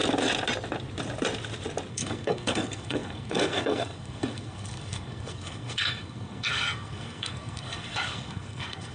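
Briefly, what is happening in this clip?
A spoon stirring apples cooking in a pot.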